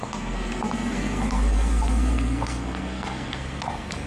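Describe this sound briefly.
Hooves of two horses on an asphalt street.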